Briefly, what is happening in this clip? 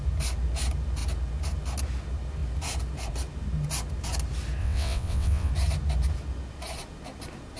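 Sharpie felt-tip marker drawing on a stack of paper: many short strokes as lines and crossing arrows are drawn one after another. A low steady hum lies underneath.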